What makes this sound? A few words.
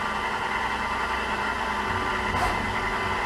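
lathe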